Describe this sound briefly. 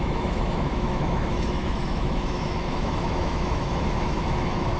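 Taiwan Railway local electric multiple-unit train running at speed, heard from inside the carriage: a steady low rumble of wheels on rail with a faint steady tone above it.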